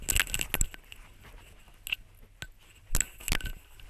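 Sharp clicks and taps. A quick cluster comes in the first second, then two loud knocks a little over three seconds in.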